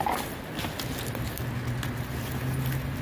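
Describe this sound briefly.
Footsteps crackling and tapping through dry brush and debris.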